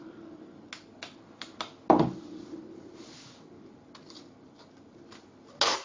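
Handling noise on a workbench: a few light clicks, a sharp thump about two seconds in, then two louder clicks with a brief scrape near the end.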